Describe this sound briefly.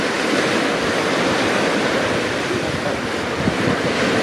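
Sea waves washing onto a shingle-and-rock seal beach, with gusts of wind buffeting the microphone.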